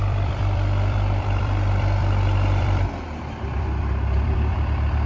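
Farmtrac tractor's diesel engine running steadily under load as it hauls a loaded trolley up a steep dirt track. About three seconds in the sound dips briefly, then the engine carries on at a slightly different note.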